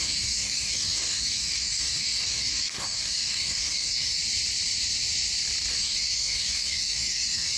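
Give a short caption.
Cicadas buzzing steadily in a high, unbroken chorus.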